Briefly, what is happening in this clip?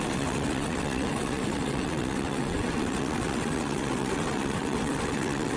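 Standard self-propelled combine harvester running steadily as it cuts and threshes paddy, its engine and machinery making a continuous mechanical noise.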